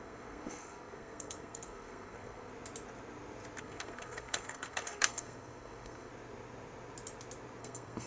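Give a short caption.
Computer mouse and keyboard clicks.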